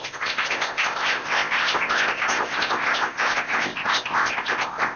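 Audience applauding, starting suddenly and dying down near the end.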